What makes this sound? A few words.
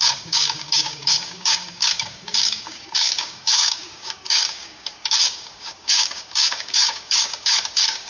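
ratchet wrench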